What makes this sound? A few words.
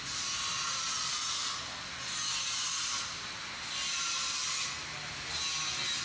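hand tool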